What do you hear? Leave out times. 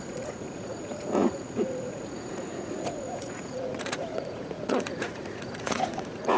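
A freshly caught channel catfish being held and unhooked by hand: a handful of short, sharp clicks and scrapes at irregular times, over a low steady background.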